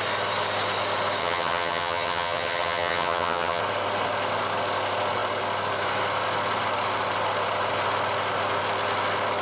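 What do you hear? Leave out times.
Milling machine spindle running as a freshly resharpened four-flute carbide end mill takes a moderate cut in aluminium. It is a steady mechanical hum with a constant pitch and an even level, with no change in the sound as the cut goes on.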